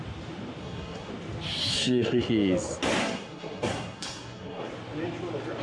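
A short voice sound about one and a half seconds in, followed by three loud, sharp knocks or slams within about a second, ringing in a large hall.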